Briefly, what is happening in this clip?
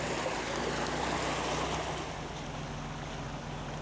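Low, steady engine hum of an off-road 4x4 driving a mountain track.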